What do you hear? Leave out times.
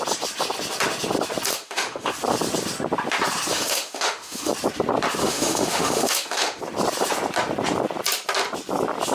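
Pine strips handled on a plywood workbench: the wood slides and rubs, with scattered sharp knocks as the strips are set down and tapped into place.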